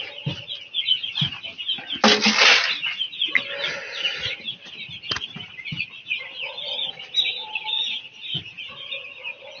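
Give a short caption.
A shedful of young chicks, about six days old, peeping constantly in a dense, high-pitched chorus.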